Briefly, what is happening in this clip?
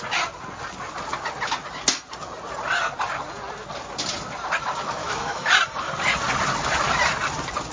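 A flock of chickens clucking together, a dense steady chatter of many overlapping calls.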